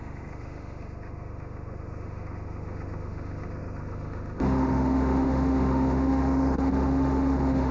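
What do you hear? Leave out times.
1981 Kubota B7100 HST tractor's three-cylinder diesel engine running steadily.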